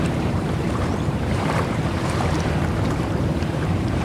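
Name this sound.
waves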